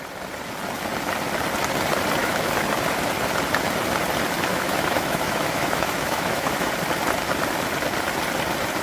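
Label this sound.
rain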